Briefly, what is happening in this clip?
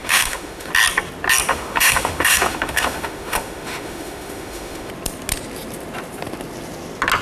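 Hand ratchet with a 3/8-inch socket on an extension clicking in quick runs as it backs off small nuts on a plastic grille. The runs come in spurts with quieter pauses between them.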